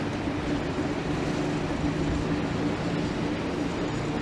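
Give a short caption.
Beovoz electric commuter train running, heard from on board: a steady rolling rumble with a low motor hum.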